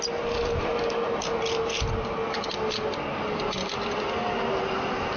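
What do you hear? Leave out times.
Zipline trolley pulleys running along the steel cable: a steady whirring hum that sinks slightly in pitch.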